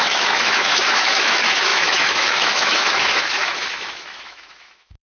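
Audience applauding, steady for about four seconds, then fading away to silence.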